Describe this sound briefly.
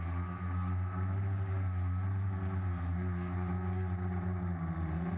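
Homemade quadcopter's four Turnigy 2217 1050kv brushless outrunner motors spinning 10x4.5 slow-fly propellers, heard close from on board. A loud, steady multi-pitched hum whose pitch wavers up and down as the motors speed up and slow down in flight.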